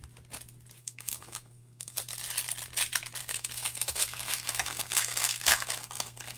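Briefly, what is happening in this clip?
Foil wrappers of Optic basketball trading-card packs crinkling and tearing as they are ripped open by hand.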